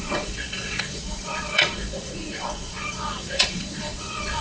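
Two sharp metallic clicks about two seconds apart, with a few fainter ones between, from a gloved hand handling a silver verge pocket watch's case and chain.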